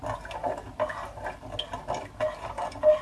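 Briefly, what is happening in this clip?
Metal spoon stirring in a ceramic mug, clinking and scraping quickly against its sides as sugar is dissolved into warm milk.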